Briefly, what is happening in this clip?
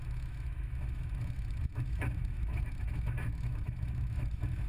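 Vehicle driving slowly on a gravel road: a steady low rumble of engine and tyres.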